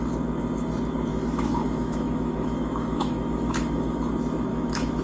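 Close-up mouth sounds of a person chewing a mouthful of Jamaican beef patty: scattered soft clicks and smacks over a steady low electrical hum.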